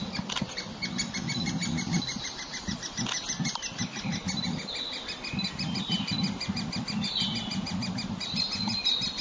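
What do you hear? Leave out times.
Great spotted woodpeckers calling.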